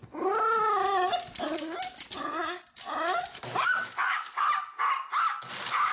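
Small Yorkie-Poo dog barking at a blender: drawn-out whining calls, then a quick string of short barks from about three and a half seconds in.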